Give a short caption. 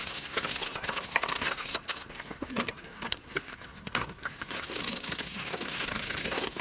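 A small brush scrubbing petrol over a car body's steel wheel arch to wash off Movil anti-corrosion wax: irregular scratchy rubbing strokes with frequent small clicks. A plastic petrol bottle crinkles in the hand.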